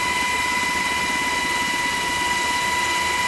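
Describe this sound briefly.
Steady turbine whine and engine rush of an aircraft in flight, heard from on board, with a fixed high-pitched tone over it.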